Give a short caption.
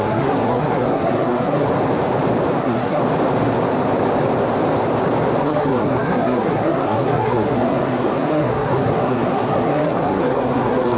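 Whitewater rapids rushing, a steady, even low rush of churning water with no breaks.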